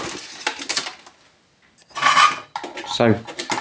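Clattering and clinking of tools, wires and parts being rummaged in a plastic toolbox as a soldering iron in its metal coil stand is lifted out, a quick run of rattles in the first second or so.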